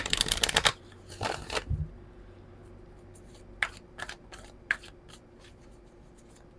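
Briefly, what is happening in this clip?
A deck of oracle cards being shuffled by hand.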